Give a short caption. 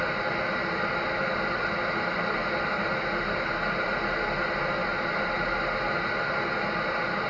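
Clothes dryer running: a steady, even whooshing noise with a constant motor hum that does not change.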